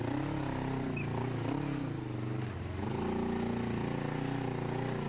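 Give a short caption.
Side-by-side UTV engine running under load while rock crawling, its pitch rising and falling with repeated short throttle pulls as it works over the ledges.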